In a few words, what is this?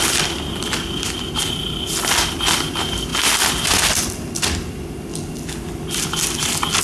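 cat toy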